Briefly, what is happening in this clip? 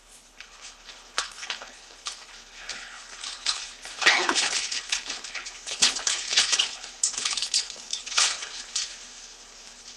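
Glass and metal clinking, clattering and rattling in irregular bursts, as of objects being handled and taken apart.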